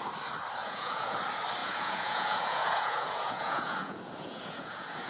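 Eurofighter Typhoon's twin EJ200 turbofan engines running as the jet rolls on the ground, a steady jet rush and whine. It drops a little in loudness about three and a half seconds in.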